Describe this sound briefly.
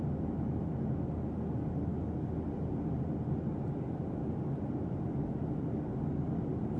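Steady drone of a Boeing 737's jet engines and rushing airflow, heard from a window seat inside the cabin in flight.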